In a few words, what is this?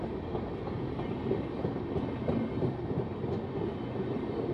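passenger train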